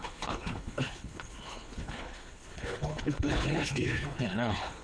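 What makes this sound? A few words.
people crawling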